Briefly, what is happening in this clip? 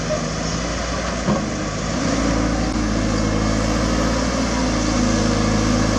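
Diesel engine and hydraulics of a large Cat 320D2 hydraulic excavator running steadily under load as it digs and loads dirt into a dump truck.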